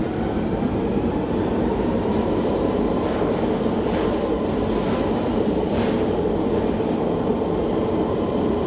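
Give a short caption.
London Underground tube train pulling out of a platform.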